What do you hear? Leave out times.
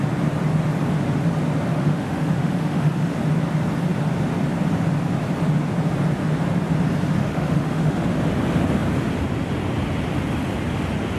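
Steady rain hiss throughout.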